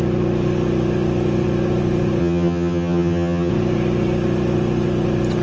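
Motor-driven generator rotor carrying ferrite rings and magnets, spinning steadily with a constant hum and one strong steady tone. Its pickup coil is open-circuited, so it is running without load.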